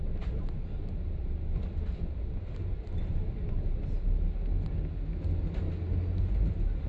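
Double-decker bus on the move, heard from inside: a steady low engine and road rumble with a few faint clicks and rattles.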